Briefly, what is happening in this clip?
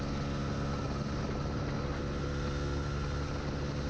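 Yamaha YZF-R125's single-cylinder four-stroke engine running steadily at road speed, with wind rushing over the microphone.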